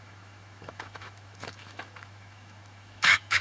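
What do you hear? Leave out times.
Handling noise: scattered light clicks and rubbing.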